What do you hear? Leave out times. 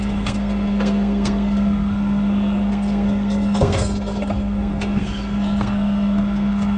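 Steel tie-down chains clanking and rattling as they are gathered up and dropped into a truck's storage box.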